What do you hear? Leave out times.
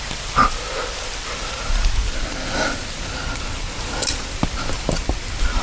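A climber breathing hard and sniffing while moving on the rock, with a few sharp clicks of hands or gear against the stone.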